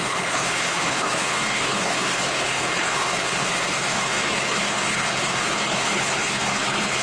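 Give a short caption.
Rear-loading garbage truck's engine running steadily while its hydraulic bin lifter raises and tips a wheeled bin into the hopper.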